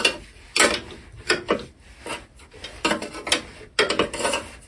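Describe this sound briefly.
Irregular metallic clicks, taps and scrapes of a hand wrench working a nut inside the lathe's back housing as the motor pulley is tightened down.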